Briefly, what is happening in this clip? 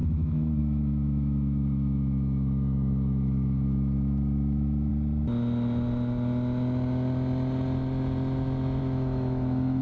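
A motorcycle engine heard from the rider's seat, pulling up a steep climb.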